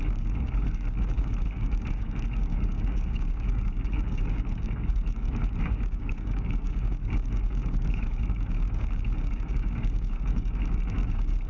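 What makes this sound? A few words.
pickup truck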